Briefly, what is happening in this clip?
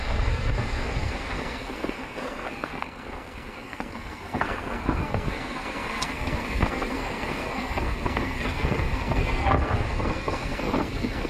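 Mountain bike rolling fast down a rocky dirt trail: tyres crunching over gravel and stones, with scattered knocks from the bike and low wind buffeting on the camera microphone.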